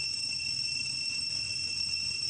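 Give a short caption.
Cicadas droning in a loud, steady, high-pitched chorus.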